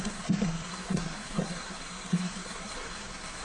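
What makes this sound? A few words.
microphone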